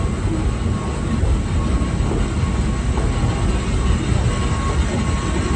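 Escalator running while being ridden: a steady low mechanical rumble from the moving steps and drive, with a faint whine that comes and goes.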